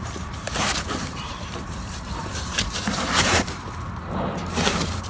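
A few short scrapes and rubs as a gloved hand handles the metal parts inside an opened hermetic compressor shell, over a steady low hum.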